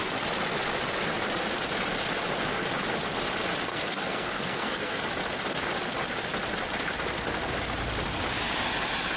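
Heavy rain falling steadily: a dense, even hiss with the fine tapping of drops striking close by.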